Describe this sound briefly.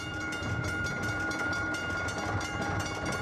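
Level crossing warning bell ringing steadily and unchanging with the barriers down, the signal that a train is approaching.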